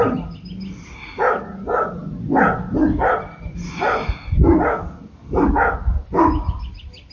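Dogs barking at a cow in play, about ten sharp barks in irregular succession over some seven seconds, the loudest about four and a half seconds in with a low thud under it. A few quick high bird chirps come in between.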